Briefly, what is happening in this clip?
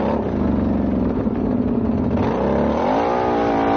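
Can-Am XMR ATV engine revving up and down as the quad is ridden hard over gravel, its pitch rising and falling several times.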